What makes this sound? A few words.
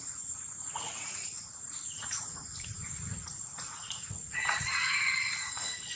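insects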